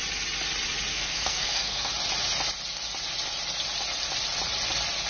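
Chicken and masala frying in hot oil in a kadhai, a steady sizzle that dips briefly about two and a half seconds in.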